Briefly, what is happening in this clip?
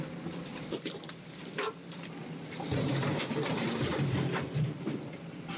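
Excavator's diesel engine running under load while loading stone, with rocks clattering and crashing into a truck's steel tipper body.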